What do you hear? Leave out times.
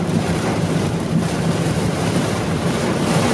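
Heavy rain beating on a moving car's windscreen and roof, with tyres hissing through water on a flooded road and a steady low hum from the car.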